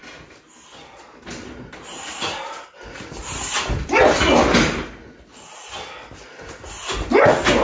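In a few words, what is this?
heavy bag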